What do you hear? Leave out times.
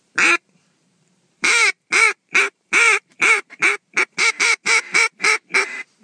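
Mallard duck call blown in loud quacks: a handful of single quacks, two spaced-out quacks.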